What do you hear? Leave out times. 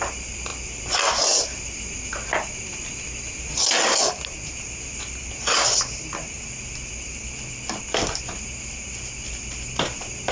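A metal spoon scooping moist potting mix from a basin and tipping it into a plastic pot: about a dozen short scrapes and rustles at irregular intervals, over a faint steady high hum.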